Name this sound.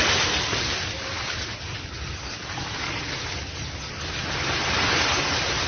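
leafy branches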